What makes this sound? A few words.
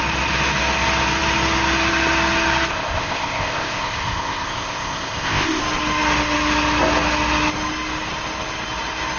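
band saw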